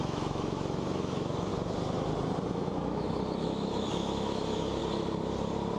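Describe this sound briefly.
Petrol go-kart engine heard from on board, its pitch rising and falling again and again as it revs up and drops off through the laps. A few short higher-pitched bursts cut in over it.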